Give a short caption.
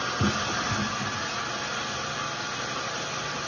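Band sawmill cutting a coconut-wood beam: a steady mechanical running noise with a hiss from the blade in the wood. The hiss brightens and drops back a few times, with a few faint knocks.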